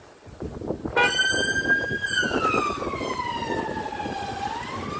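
Police car siren switching on about a second in: it holds a high note, then slides slowly down and back up in a wail, over the rumble of the car pulling away.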